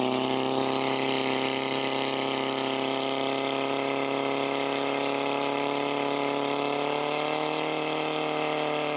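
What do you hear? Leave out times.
Portable fire pump's engine dips sharply as the pump takes up the load.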